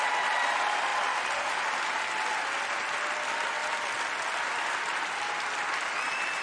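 Large audience applauding steadily in a big hall.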